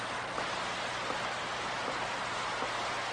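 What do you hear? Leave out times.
Steady rain falling, an even hiss with faint ticks of drips at fairly regular intervals.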